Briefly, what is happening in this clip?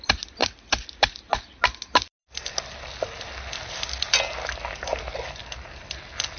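Cooking sounds in three parts.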